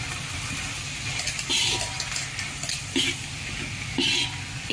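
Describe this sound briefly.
Vegetables sizzling in a metal wok while a slotted metal spatula stirs them, scraping and clinking against the pan in quick, irregular strokes under a steady hiss.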